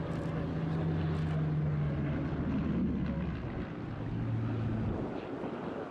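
Supermarine Spitfire's V12 piston engine droning as the fighter flies past. Its pitch drops about three to four seconds in as it passes, then fades.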